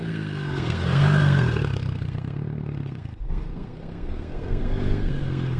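Pit bike engine revving up and easing off as it is ridden, its pitch rising and falling with the throttle. There is a brief drop about three seconds in, and it is loud again near the end as the bike passes close.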